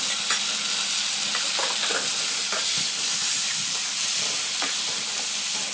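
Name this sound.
frying food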